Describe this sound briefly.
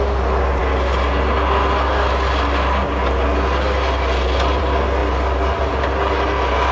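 Cable yarder's engine and winch running steadily as the carriage is hauled along the skyline: a continuous machine drone with a whine of several steady tones.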